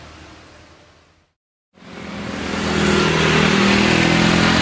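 A faint outdoor hiss fades out to a moment of complete silence. A motor vehicle's engine then fades in, grows louder for about a second and runs steadily.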